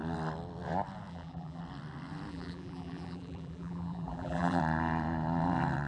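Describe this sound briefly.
Motocross dirt bikes revving hard, their engine pitch rising and falling as riders pass, growing louder and fading again several times. The sound breaks off abruptly a few times where clips are joined.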